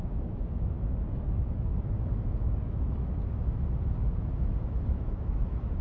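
Steady low rumble of wind buffeting the camera microphone on an open waterfront, with a faint background hum of the city and bay.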